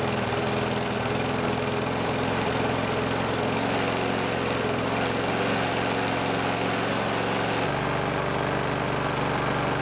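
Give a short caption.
A walk-behind lawn mower's small four-stroke, splash-lubricated single-cylinder engine running steadily on 10W-30 detergent oil. Its tone shifts abruptly a few times.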